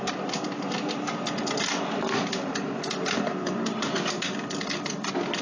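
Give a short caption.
Irregular small clicks and taps of a screwdriver and loose parts against a pistol frame being taken apart by hand.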